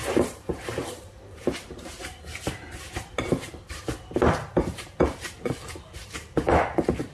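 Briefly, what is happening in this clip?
Bare hands squeezing and working a crumbly tvorog (farmer's cheese) mixture in a glass bowl: irregular soft squelches and taps of hands and fingers against the dough and the glass.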